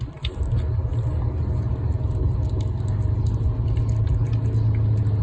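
Cat eating wet food from a plate: small, quick, wet clicks of chewing and licking, over a steady low rumble.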